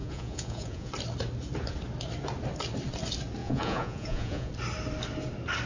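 Tarot cards being shuffled and handled by hand: faint soft flicks and rustles of card stock, with a louder thump about three and a half seconds in.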